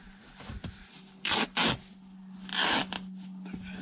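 Old fabric seat cover being pulled and dragged off a car seat: three short, loud scraping rustles, two close together about one and a half seconds in and one near three seconds.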